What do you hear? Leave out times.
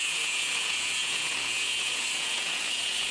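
An angle grinder with a thin cut-off wheel cuts through a threaded rod held in a bench vise.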